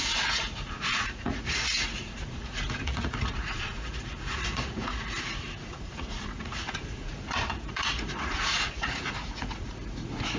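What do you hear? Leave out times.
Paper and cardboard being handled: a DVD set's booklet and card case rubbing and sliding under the hands, with scattered light taps and clicks.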